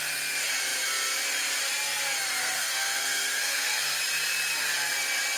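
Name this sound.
circular saw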